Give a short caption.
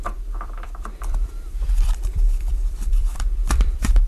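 A tarot deck being shuffled by hand.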